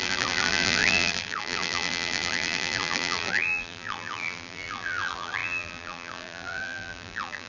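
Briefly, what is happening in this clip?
Birds calling with short, repeated whistled glides throughout.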